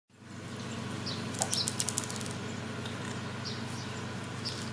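Crunchy chewing of raw bitter melon: a quick run of crisp crunches about one and a half seconds in, with softer chewing after. A steady low hum lies underneath, with a few faint high chirps, and the sound drops out briefly right at the start.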